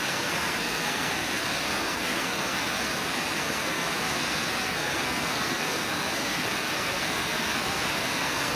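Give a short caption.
Steady rush of a waterfall and river rapids: a constant, even roar of water that does not change.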